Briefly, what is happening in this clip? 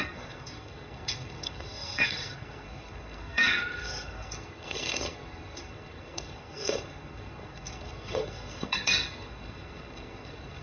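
Close-miked eating of Penang prawn mee: chewing and biting, with scattered sharp clinks of a wooden fork and spoon against a stainless steel bowl.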